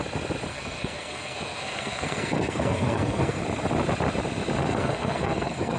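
2007 Toyota Innova's 2.5-litre common-rail diesel engine idling steadily. It starts and runs without trouble now that a replacement high-pressure fuel pump has been fitted.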